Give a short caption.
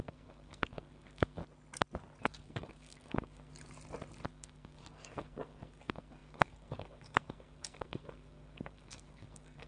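Close-miked eating sounds of a mouthful of rice and fish curry eaten by hand: steady chewing with many sharp, irregular wet clicks and smacks, and the fingers working the rice on the plate between bites.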